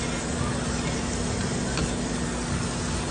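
Storm Vulcan 15AW crankshaft grinder running with a steady hum while its coolant sprays and splashes over the spinning crankshaft in a steady hiss. A single sharp click a little past halfway.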